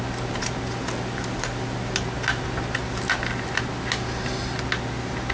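About a dozen light, irregular plastic clicks and taps from fingers working at a Dell Inspiron 2650 laptop's keyboard while its cable plug is being fitted back into the connector, two sharper clicks near the middle, over a faint steady low hum.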